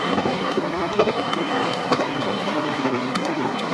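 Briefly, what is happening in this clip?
JR West 223 series electric train running at speed, heard from the driver's cab: a steady rumble of wheels on rail with scattered clicks from the track. A thin, high, steady whine sits over it for much of the time.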